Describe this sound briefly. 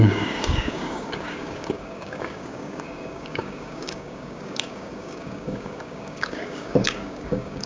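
Close-up mukbang eating sounds: a person biting and chewing mouthfuls of cheesecake with a grated-cheese topping. Short mouth clicks and smacks come scattered throughout, a few louder than the rest.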